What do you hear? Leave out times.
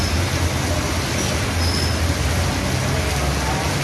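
Heavy rain falling, a steady hiss, over a constant low rumble.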